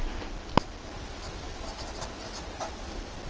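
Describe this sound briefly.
A felt-tip marker writing faintly on paper over a steady hiss.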